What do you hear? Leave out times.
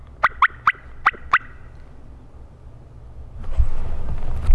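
Hen turkey calling done on a mouth call: strings of short, sharp yelps and clucks in several bursts.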